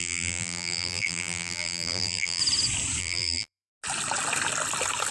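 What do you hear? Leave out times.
Rice paddy ambience: a steady high hiss and trill, with water trickling. A few sharp clicks stand out above it.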